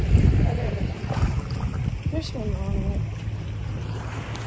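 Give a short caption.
Wind buffeting the microphone as a low, steady rumble.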